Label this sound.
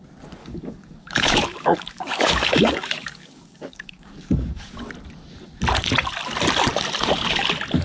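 fish splashing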